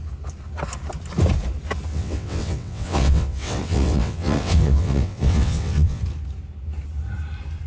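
Irregular thumps, knocks and rustling inside a parked car as a person climbs in and stows shopping bags, loudest about two and a half and four and a half seconds in, over a low steady rumble in the cabin.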